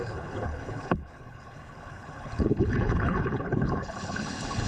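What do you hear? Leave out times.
Scuba diver breathing through a regulator underwater: hissing inhalations alternating with bursts of bubbling exhaust.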